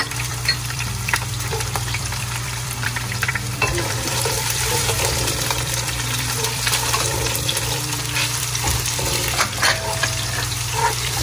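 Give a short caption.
Minced garlic and sliced red onion sizzling in hot oil in a pot, being sautéed. A wooden spatula stirs through them, with scattered clicks and knocks against the pot.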